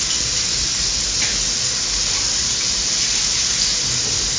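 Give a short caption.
Rice being washed by hand in a metal pan under a running kitchen tap: a steady watery hiss with a few light clicks as the hands work the grains against the pan.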